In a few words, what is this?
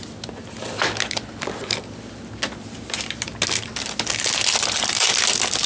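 card pack wrapper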